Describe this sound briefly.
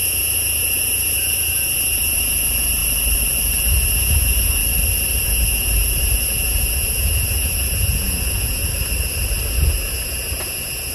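Forest insects keep up a steady, high-pitched drone on one unchanging tone.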